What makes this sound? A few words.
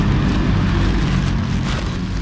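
bubble wrap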